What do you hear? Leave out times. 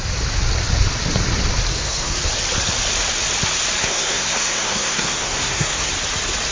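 Small waterfall splashing down over rocks into a shallow pool: a steady, even hiss of falling water.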